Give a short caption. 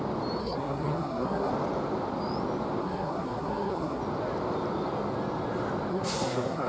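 Steady low rumble of harbour machinery around berthed warships, with a couple of faint chirps.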